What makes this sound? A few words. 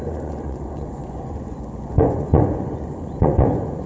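pyrotechnics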